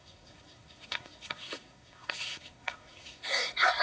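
A woman laughing in short breathy bursts, building to a loud peal of laughter near the end.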